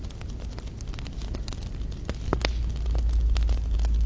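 Fingertips tapping and scratching on a glitter-coated dragon-egg prop: scattered, irregular light clicks and scratches, a few sharper ones around the middle.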